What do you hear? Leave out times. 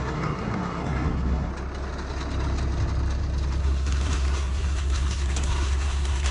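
IHC tractor's diesel engine running steadily under load as it pulls a seed drill across grassland.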